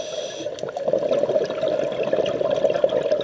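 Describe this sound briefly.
Scuba regulator breathing heard underwater: long bubbling exhalations alternating with short hissing inhalations, about five breaths in a slow, even rhythm.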